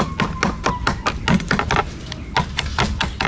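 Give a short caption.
Kitchen knife chopping raw chicken on a wooden cutting board.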